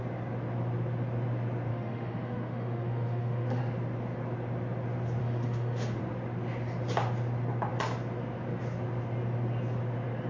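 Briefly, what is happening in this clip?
Steady low electrical hum of shop refrigeration and lighting, with a watermelon being cut with a large knife and handled on a cutting board.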